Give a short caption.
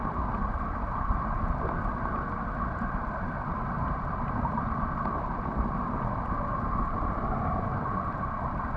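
Muffled underwater ambience picked up by a camera submerged on a shallow reef: a steady low rumble and hiss, with a few brief knocks now and then.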